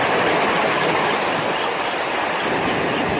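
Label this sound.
sea waves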